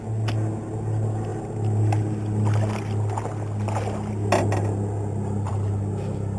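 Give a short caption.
A hooked smallmouth bass splashing at the surface beside a small boat as it is played in and netted, heard as scattered sharp splashes and knocks over a steady low hum.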